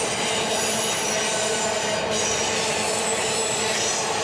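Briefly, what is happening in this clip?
Covered hopper cars of a freight train rolling past on a curve: a loud, steady rumble of steel wheels on rail.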